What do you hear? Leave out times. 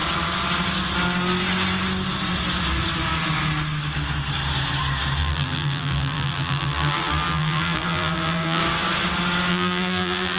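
Stock car engine heard from inside the car, running at low, moderate revs at caution pace, its pitch rising and falling slowly as the driver eases on and off the throttle.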